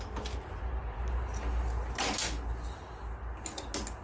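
Handling noise at a drill press vise as a freshly tapped brass fitting is taken out: a brief scrape about two seconds in, then two light metal clicks near the end, over a low steady hum.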